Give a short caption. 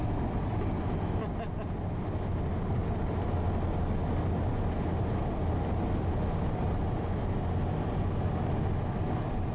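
Hino tow truck's diesel engine and tyre noise heard inside the cab at highway speed: a loud, steady low drone.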